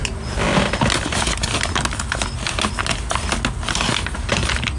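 Clear plastic bag crinkling in irregular crackles as it is handled and opened.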